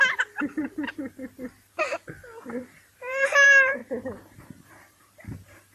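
A toddler laughing in quick high-pitched bursts, then babbling, with one long drawn-out squeal about three and a half seconds in.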